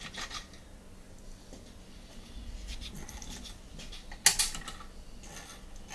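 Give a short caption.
Hand socket ratchet clicking in short rapid bursts while intake manifold bolts are turned loose.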